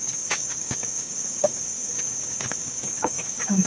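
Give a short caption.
Steady high-pitched chirring of insects.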